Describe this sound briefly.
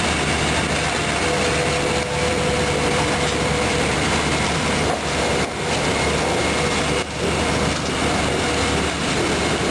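Sany SR150C rotary piling rig's diesel engine running steadily under hydraulic load, with a few steady whining tones over the engine note.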